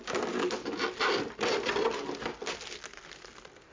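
Protective outer film being peeled off a painted RC crawler body shell, crackling and crinkling in irregular bursts that die away near the end.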